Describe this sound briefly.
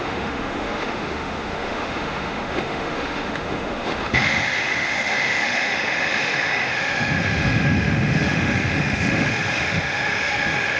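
Steam locomotive, a USATC S160 2-8-0: a rough noisy rumble with scattered clicks.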